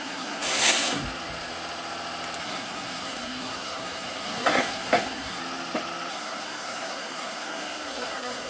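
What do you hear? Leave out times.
Rottne H11E forest harvester running steadily.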